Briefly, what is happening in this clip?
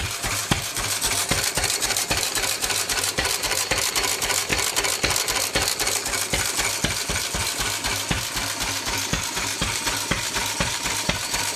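A 4 hp Sundial stationary engine running steadily, its flywheels turning, with a rapid, even metallic clicking over a low engine hum.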